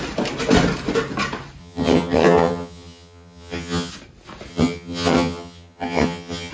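Handling noises: a few knocks, taps and rustles as a light bulb is taken from its cardboard box and fitted into a softbox lamp's socket, the loudest knock about two and a half seconds in.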